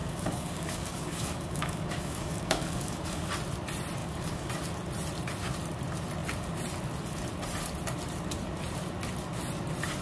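Raw chicken pieces squelching in a thick yogurt-and-chili marinade as a gloved hand kneads and turns them in a plastic bowl: a faint, irregular run of small wet clicks and squishes, with one sharper click about two and a half seconds in.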